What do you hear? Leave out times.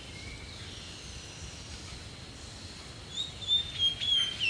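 Wild birds calling.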